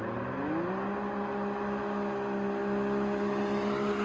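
Two turbocharged Can-Am Maverick X3 side-by-sides at full throttle in a drag race, coming toward the camera and passing it. The engine pitch climbs through the first second, then holds steady at high revs while growing louder, and starts to drop at the very end as they go by.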